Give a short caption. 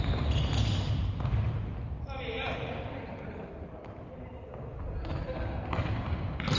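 A futsal ball being kicked and bouncing on a wooden sports-hall floor, with players shouting and calling to each other. The sounds echo in a large hall.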